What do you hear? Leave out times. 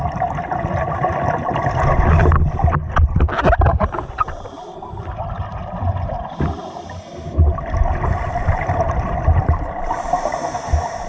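Scuba diver breathing through a regulator underwater, heard through a camera housing.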